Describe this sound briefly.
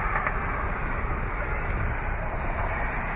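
Steady low background noise with no distinct events, the kind of outdoor sound picked up by a handheld microphone beside a parked car.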